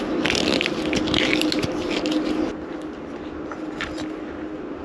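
Small metal clicks and scrapes of hand work: bolts, end caps and a screwdriver on a gold aluminium-housed load resistor as it is fastened to a metal bracket. The clicking stops a little under three seconds in, with one more click about four seconds in.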